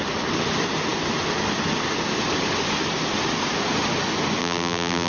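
Steady rush of water falling from a small falls and splashing into a shallow pool; the falls is the outflow of a reservoir dam.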